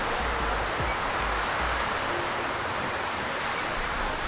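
Lake fountain's tall water jets spraying, the spray falling back onto the lake: a steady rushing hiss.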